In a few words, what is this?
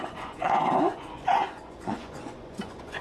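dog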